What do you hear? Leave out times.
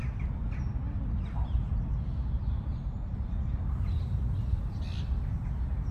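Outdoor ambience: a steady low rumble with many short, sharp high-pitched sounds scattered irregularly through it.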